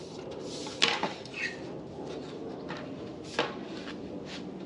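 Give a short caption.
Irregular metallic clinks and knocks as bolts and nuts are taken off and refitted on a small steel trailer frame, over a steady low background noise.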